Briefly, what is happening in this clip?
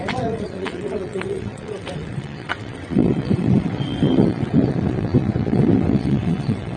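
Footsteps ticking on a dirt path, with a person's voice in the background.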